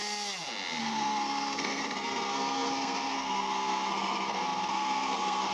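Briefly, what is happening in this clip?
Model airplane engine on an RC aerobatic plane revving up and down in quick swells.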